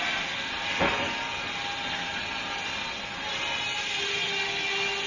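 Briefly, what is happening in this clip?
Vintage belt-driven sawmill running off a steam traction engine: a steady mechanical clatter and hiss from the belts, pulleys and saw bench.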